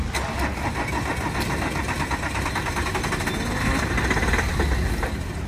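A vehicle engine running, with a fast, even pulsing that grows louder about four seconds in.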